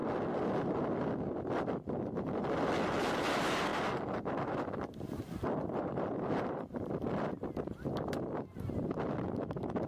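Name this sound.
wind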